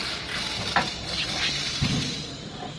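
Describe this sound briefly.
Handling noise from a shoe heating platen of a heat press being moved and fitted by hand onto its metal bracket.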